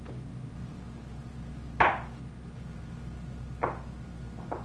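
A small wooden rubbing block knocking and rubbing on paper laid over an inked woodcut block during hand-printing: one sharp knock about two seconds in, then two fainter ones near the end, over a faint steady hum.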